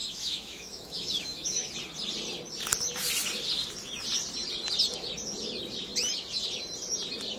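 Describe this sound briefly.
A flock of small aviary birds chirping and twittering continuously, many short high calls overlapping without a break.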